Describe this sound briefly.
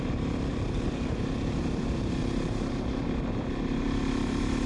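Beta 500RR single-cylinder four-stroke dirt bike engine running at a steady cruise on pavement, with wind rushing over the microphone.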